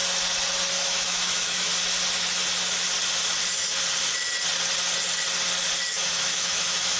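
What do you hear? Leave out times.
Electric angle grinder running steadily with a constant motor whine, as a small steel part is pressed against the spinning disc in repeated short passes. Each pass adds a harsh rasping grind over the hum.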